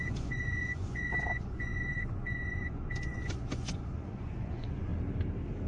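Reversing beeper sounding a steady series of high beeps, a little under two a second, while the car is in reverse; it stops about three and a half seconds in as the car pulls away. Under it, the low hum of the car running, heard from inside the cabin.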